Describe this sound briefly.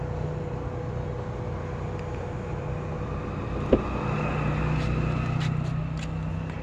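BMW car door being opened by its handle with clicks, someone getting into the seat.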